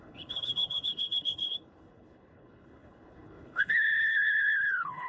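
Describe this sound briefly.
A pigeon keeper whistles by mouth to his flock of pigeons in flight.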